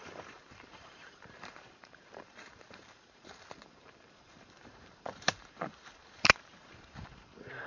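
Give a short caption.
Footsteps pushing through dense forest undergrowth, with leaves rustling and twigs snapping at irregular intervals.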